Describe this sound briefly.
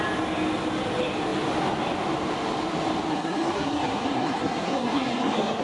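Steady machine hum of escalators in an underground railway station.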